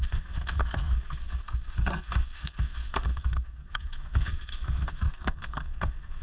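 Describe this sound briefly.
An e-mountain bike riding over a loose stony track: tyres crunching on stones and the bike rattling, with many sharp knocks over a heavy low rumble.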